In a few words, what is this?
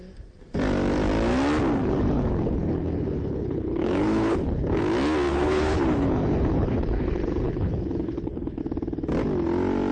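dirt bike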